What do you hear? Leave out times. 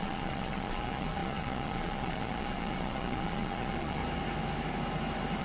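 Case 445 skid steer's diesel engine running steadily, with a constant whine over a low rumble.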